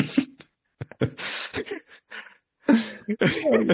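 People laughing: breathy chuckles, then a quick run of short laughs near the end.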